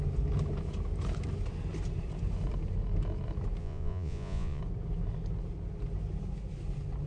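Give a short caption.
A car driving along a dirt road, heard from inside the cabin: a steady low rumble of engine and tyres, with a few faint knocks.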